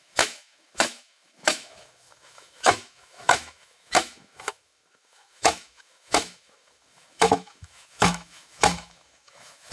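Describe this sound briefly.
Wood being chopped by hand with a bladed tool.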